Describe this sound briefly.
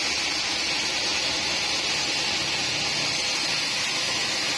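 Large sawmill band saw running steadily as it cuts lengthwise through a teak log fed on a carriage. It makes a loud, even, high-pitched noise over a low motor hum.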